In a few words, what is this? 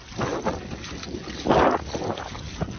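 dog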